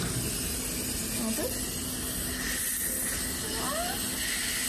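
Dental suction tube hissing at a child's mouth, briefly about three seconds in and again steadily from about four and a half seconds on.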